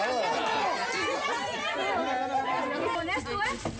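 A group of people talking over one another: lively overlapping chatter with no single clear voice.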